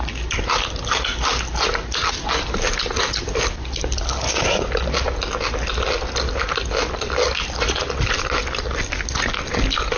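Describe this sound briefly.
Close-miked eating: repeated crunchy bites of raw onion and wet chewing of hand-eaten rice and curry, a steady stream of crisp crackles and clicks.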